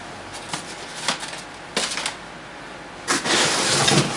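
A few light taps, then about three seconds in, cardboard packaging starts rustling and scraping as a hand grips and lifts a cardboard insert out of the box.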